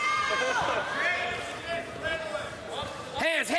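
Shouting voices during a wrestling bout: a long drawn-out yell that rises in pitch in the first second or so, then quick shouted coaching words near the end.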